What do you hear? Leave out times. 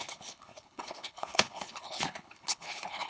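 A small cardboard blind box being torn open by hand.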